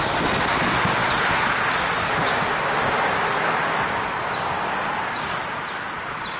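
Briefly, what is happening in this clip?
Outdoor street ambience.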